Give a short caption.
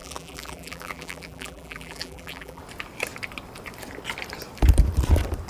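A German shepherd–pit bull mix dog chewing raw meat and bone, with wet biting and crunching clicks all the way through.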